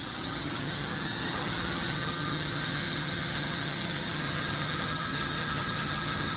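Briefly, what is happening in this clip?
Heavy truck's engine pulling slowly under load.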